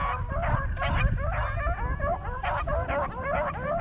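A pack of rabbit dogs baying and yipping continuously, many overlapping voices, as they run a rabbit they have jumped.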